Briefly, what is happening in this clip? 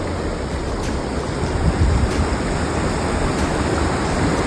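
Shallow river current rushing steadily over rocks, a continuous rushing noise.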